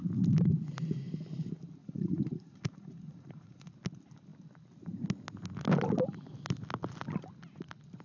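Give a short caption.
Underwater gurgling.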